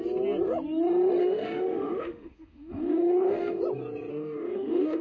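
A pack of spotted hyenas calling over one another: many overlapping, fairly high cries that slide up and down in pitch, dropping away briefly about two and a half seconds in before rising again.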